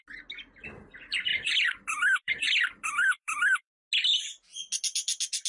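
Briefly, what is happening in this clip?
Budgerigar warbling and chattering, a busy stream of short chirps and squawks.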